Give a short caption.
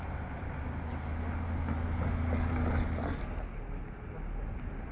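Outdoor street ambience: a steady low rumble with a few faint clicks.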